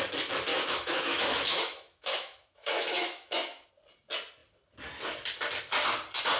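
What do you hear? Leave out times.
Handsaw sawing into a plastic water bottle.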